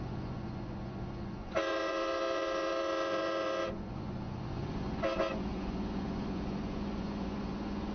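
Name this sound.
train horn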